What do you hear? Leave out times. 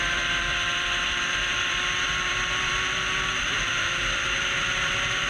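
Two-stroke engine of a Sherco 50 moped tuned with a 75 cc MVT big-bore kit and MVT expansion pipe, ridden hard at speed.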